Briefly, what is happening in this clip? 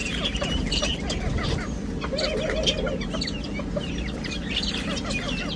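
A flock of young chickens and guinea fowl clucking and cheeping in many short, overlapping calls while they crowd and peck at a corn cob.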